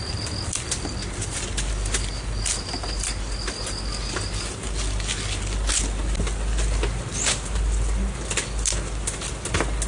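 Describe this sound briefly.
Hands washing mushrooms in a basin of water.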